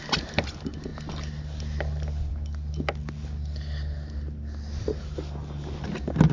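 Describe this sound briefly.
Scattered knocks, clicks and scrapes of a caught bass and fishing tackle being handled aboard a kayak, over a steady low hum.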